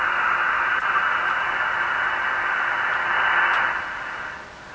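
Receiver hiss from an Elecraft KX3 transceiver tuned to the 17 m band, played through the go box's loudspeakers. Under it a faint low tone comes and goes in short even pulses: the pulse interference that the go box's two cooling fans put into the receiver audio. The hiss dips near the end.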